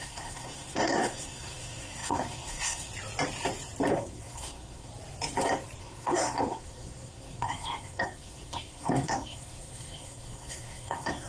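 A spatula scraping and knocking against a nonstick frying pan, in short irregular strokes every half second to a second, as pieces of pork leg are turned and seared, over a faint sizzle.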